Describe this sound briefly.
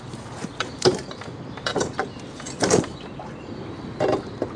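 Scooter's centre stand and body clunking and rattling in a series of irregular metal knocks as the rear of the scooter is pressed down and rocked. The owner blames this stand for the rattle, because it sits loose against the variator cover.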